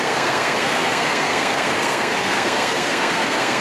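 Steady, loud rushing hiss of heavy rain, even and unbroken throughout.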